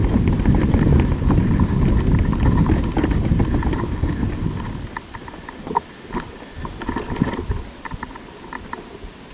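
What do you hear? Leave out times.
Mountain bike riding down a rough trail: a steady rumble of wind and tyre noise on the camera's microphone.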